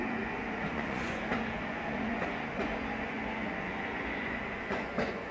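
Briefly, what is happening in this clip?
R46 subway train pulling out of the station and moving away: a steady rumble with a whine rising in pitch early on as it accelerates, and irregular sharp clacks of wheels over rail joints.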